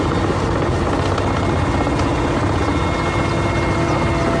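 Helicopter engine and rotor noise heard from inside the cabin: a steady drone with a few constant whining tones.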